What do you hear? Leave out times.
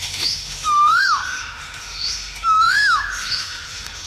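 Birds calling outdoors.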